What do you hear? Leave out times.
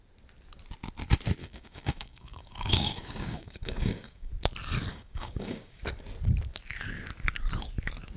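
A person taking crunchy bites of a snack and chewing close to the microphone, in clusters of crisp crackles with brief quieter pauses between them.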